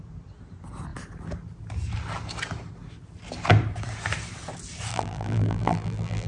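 Paper rustling and tapping as the pages of a printed catalogue are handled and turned, starting about half a second in, with one sharper tap about three and a half seconds in.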